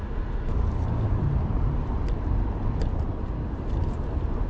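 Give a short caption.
Wind rumbling on the camera microphone of a moving road bike, with street traffic passing and scattered sharp rattles and clicks from the bike going over bumps in the pavement.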